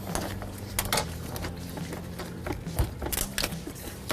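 Scattered sharp clicks and knocks of hands and tools working a rubber radiator hose and plastic engine-bay parts, about six at uneven intervals, the loudest near the end, over a steady low hum.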